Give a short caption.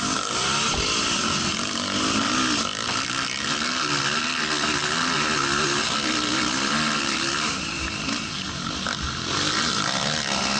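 Racing quad's engine running hard on a dirt motocross track, its revs rising and falling over and over through shifts and throttle changes.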